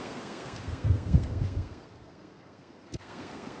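Surf breaking on the shore under a steady wash of sea noise, with a gust of wind buffeting the microphone about a second in. There is a single sharp click near the end.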